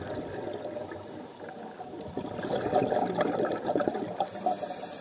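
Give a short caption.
Scuba diver breathing through a regulator underwater: a short hiss on each inhale.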